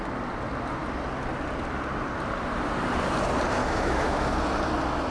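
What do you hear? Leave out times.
Road traffic noise: cars going by.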